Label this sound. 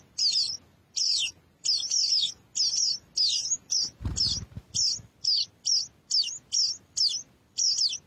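nestling birds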